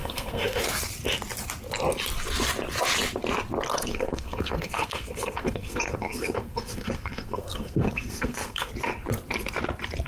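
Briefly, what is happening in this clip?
A person biting into and chewing pepperoni pizza, heard as a dense, irregular run of crunches and wet mouth clicks.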